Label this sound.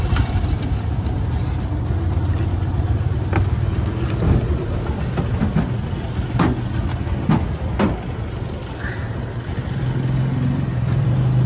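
vehicle engine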